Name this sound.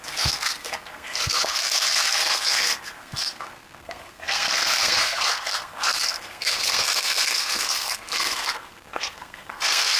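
packaging rustling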